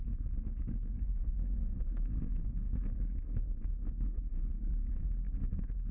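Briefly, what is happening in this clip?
Loud, steady wind rumble on a moving microphone, with many small knocks and rattles through it.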